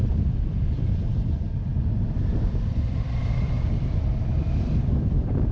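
Wind buffeting the microphone of a camera on a moving motorcycle: a steady low rumble, with the bike's engine and tyre noise mixed in underneath.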